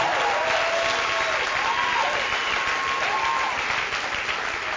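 Large audience applauding, the clapping tapering off toward the end.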